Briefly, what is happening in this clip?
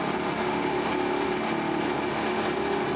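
Jet dinghy's 750 cc two-stroke jet-ski engine running at a steady speed while the boat is held at the shore, its jet pump throwing a stream of water astern.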